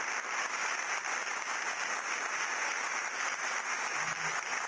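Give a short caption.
Audience applauding: dense, steady clapping that ends near the close.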